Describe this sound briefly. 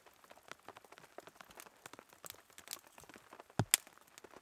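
Small campfire of dry twigs and sticks crackling.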